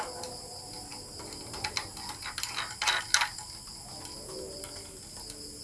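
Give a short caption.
Crickets trilling steadily in the background, with scattered sharp clicks and knocks from a ring light's plastic stand and parts being handled.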